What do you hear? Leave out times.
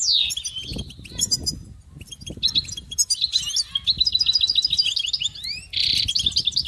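European goldfinch singing: long phrases of rapid twittering trills and tinkling notes, broken by short pauses, over a low rumble.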